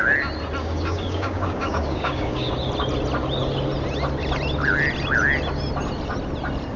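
Birds at dawn: a loud two-note rising call at the start and again about four and a half seconds in, over many small chirps and a low steady hum.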